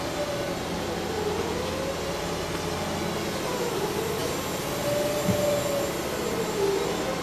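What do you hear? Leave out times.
Steady whirring hum of running machinery, with a whine that slowly wavers up and down in pitch.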